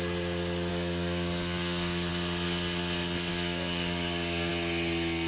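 Passenger motorboat's engine running at a steady cruising speed, a constant droning hum.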